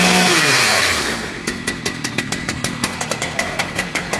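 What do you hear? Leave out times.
Husqvarna 3120XP two-stroke chainsaw starting, revving briefly and settling to a pulsing idle.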